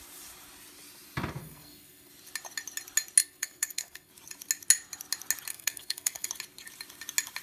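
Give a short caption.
Metal spoon whipping the first moka-pot coffee and sugar in a small drinking glass to work up a crema: a fast, uneven run of clinks and scrapes against the glass.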